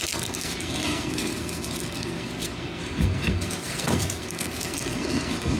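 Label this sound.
card pack wrapper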